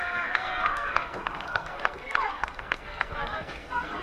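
Young footballers' voices shouting and calling out across the pitch during play, high-pitched and unintelligible, with a few short knocks.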